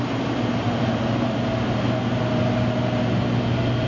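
XPOWER X-12 12-inch ventilator fan running after being turned down from maximum toward minimum airflow on its variable speed control: a steady rush of air over a low motor hum. Its pitch drops a little at the start, then holds steady.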